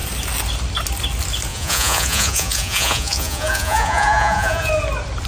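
A rooster crowing once, a single arching call of about a second and a half past the middle. A few sharp clicks come shortly before it.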